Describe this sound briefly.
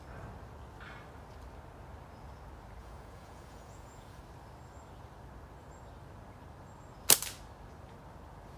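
Hunting catapult shot: after a slow, quiet draw.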